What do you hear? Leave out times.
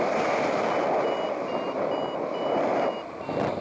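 Paragliding variometer beeping its climb tone, a rapid run of short high beeps that steps up and down in pitch as the lift varies. Under it, air rushing past the pilot and microphone, swelling and easing with the gusts.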